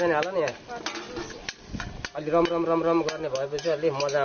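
A metal ladle stirs food frying in a wok, scraping and clicking against the pan over a steady sizzle. A long, wavering, voice-like call comes in near the start and again through the second half, as loud as the stirring.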